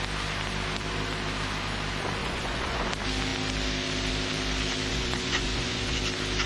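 Steady mains hum and hiss from an old film soundtrack, with no clear sound event over it.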